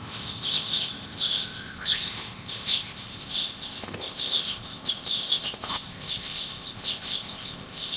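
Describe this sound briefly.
Small birds chirping in quick, dense runs throughout, with a few brief whistled notes now and then.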